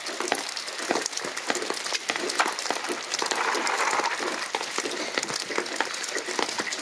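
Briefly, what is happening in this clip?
Stiff brush scrubbing the dirty inside of an old enamel bathtub, wet, with quick back-and-forth rubbing strokes in a fast, even rhythm.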